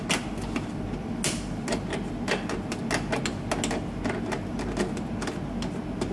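Screwdriver unscrewing the screw of the Epson L360 printer's plastic waste ink pad cover: a string of light, irregular clicks, one sharper than the rest about a second in.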